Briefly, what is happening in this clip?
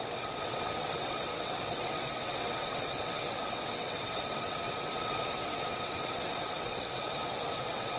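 Steady jet-turbine noise: a loud rush with a high whine.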